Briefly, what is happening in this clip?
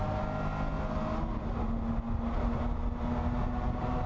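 Spec E30 BMW race car's straight-six engine heard from inside the cabin, pulling hard under load with its note climbing steadily in pitch.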